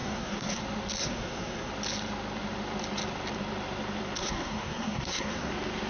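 Rhinoceros cropping twigs from a thorn bush: sharp snipping clicks about once a second, over a steady low hum.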